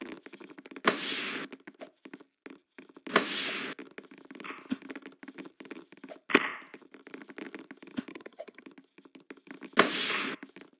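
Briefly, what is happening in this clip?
Volleyball match play in a gym: a run of short thuds and taps from ball contacts and footfalls over a steady low background.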